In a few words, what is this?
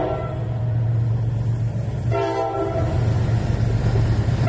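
train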